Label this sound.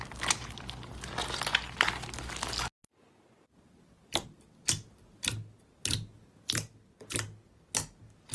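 slime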